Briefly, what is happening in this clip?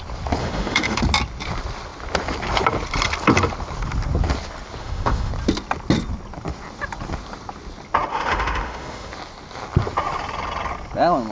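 Knocks, clicks and handling noise on a bass boat's deck as a bass is landed and unhooked.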